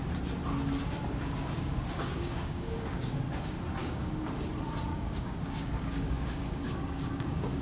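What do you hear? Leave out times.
Black marker pen drawing on watercolour paper: faint, quick scratchy strokes in short runs, over a low room hum.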